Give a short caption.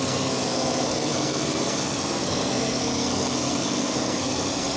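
Cable-making factory machinery running steadily: a continuous hum of several held tones under a high hiss.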